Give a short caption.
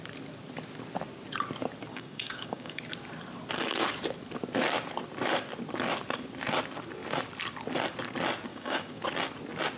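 Close-miked bites into a fresh cucumber slice.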